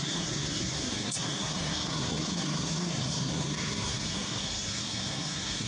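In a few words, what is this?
ambience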